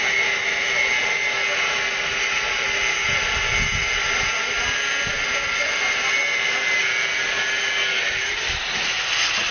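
Electric angle grinder cutting a steel tank turnbuckle: a steady high whine with grinding hiss. The note changes about eight and a half seconds in, and the sound grows quieter over the last two seconds.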